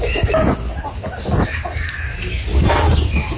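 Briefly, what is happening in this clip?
Brahma chickens clucking, a handful of short calls spaced through, the first a slightly longer one with a clear pitch.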